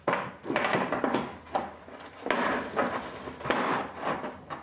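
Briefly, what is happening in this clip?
PVC 90-degree elbow fittings being pushed and worked into the holes of a plastic 5-gallon bucket: plastic rubbing and scraping against plastic in a few spells, with a couple of sharp knocks.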